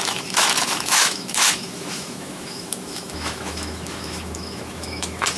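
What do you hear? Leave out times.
Wood fire crackling in a kiln firebox.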